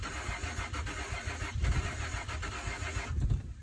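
Truck engine cranked over by the starter with a pulsing churn, surging louder twice. The cranking stops about three and a half seconds in without the engine catching, on a start attempt after a fuel pump and filter replacement.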